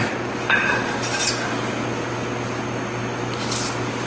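A single light metallic clink with a brief ring, a little under a second in, as the parts of a motorcycle jack are handled. It is followed by two faint brushing sounds.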